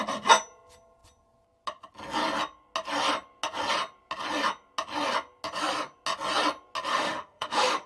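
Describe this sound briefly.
Hand file rasping across the rusty steel edge of a pick mattock blade, taking down high spots and nicks.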